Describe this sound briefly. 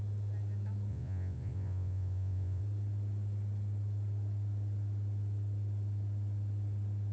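Passenger aircraft's engines heard inside the cabin on approach to landing: a loud, steady low drone that holds unchanged throughout.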